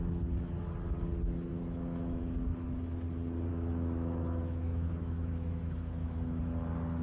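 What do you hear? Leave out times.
Crickets trilling in a continuous high-pitched chorus.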